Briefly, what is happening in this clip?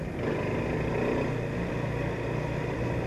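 Quad bike engine running while riding at low speed.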